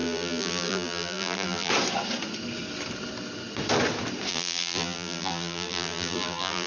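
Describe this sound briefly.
Heidelberg SBG cylinder die-cutting press.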